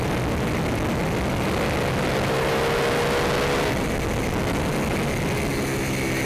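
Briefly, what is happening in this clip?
Onboard sound of a motorcycle ridden hard on a track: the engine's pitch climbs under acceleration and falls off for braking and corners, again and again, over a constant rush of wind noise.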